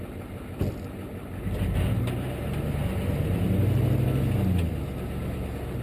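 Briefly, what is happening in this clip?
1993 Ford F-250's 7.3-litre IDI diesel V8 idling.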